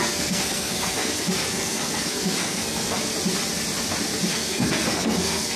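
Roland Miehle sheet-fed offset press running while it feeds sheets: a steady mechanical clatter and hiss with a regular beat about once a second. There is a sharp click right at the start.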